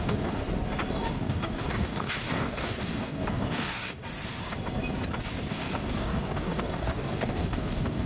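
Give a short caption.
Passenger train rolling along the track, heard from on board.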